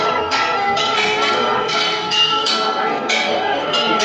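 Hindu temple bells rung over and over, about two strikes a second, each one ringing on into the next.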